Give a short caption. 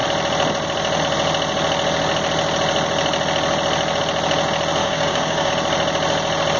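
John Deere compact tractor engine idling steadily.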